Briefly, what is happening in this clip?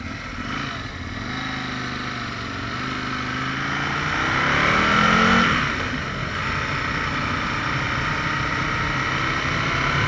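Aprilia RSV 1000 R's V-twin engine heard from the rider's seat on the move.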